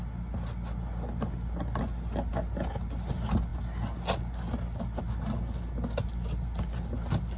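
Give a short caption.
A shipping box being opened by hand: scattered small clicks, scrapes and rustles at an irregular pace, over a steady low hum.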